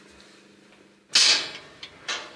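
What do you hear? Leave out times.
Objects being handled in a room: scattered clicks and knocks after a quiet start.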